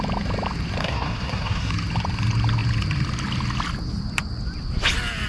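Spinning reel being cranked to retrieve a topwater lure, a run of fast ticking from the reel gears, with water trickling and one sharp knock about four and a half seconds in.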